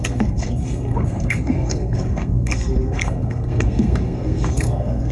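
Close-miked mouth sounds of someone eating chicken wings: chewing with irregular wet clicks and lip smacks.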